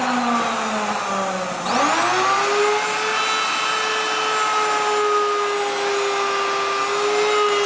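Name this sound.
router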